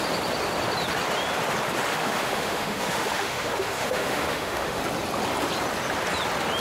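Soft rushing water that swells and eases, with faint short high chirps about a second in and again near the end.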